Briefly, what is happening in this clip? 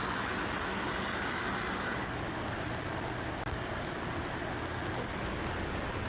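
Steady low hum and hiss of machinery and ventilation inside a passenger ferry.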